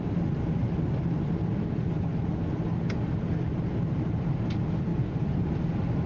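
Steady cabin noise inside a Boeing 777-300ER airliner: a loud low rumble with a constant hum. Two faint clicks sound about two and a half and four and a half seconds in.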